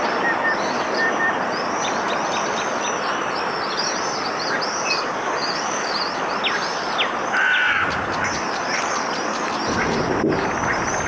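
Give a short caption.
Outdoor lakeside ambience with a steady hiss and many small birds chirping high and continuously.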